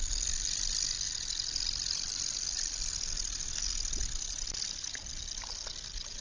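Wind buffeting the microphone in uneven gusts, with a steady high hiss over it.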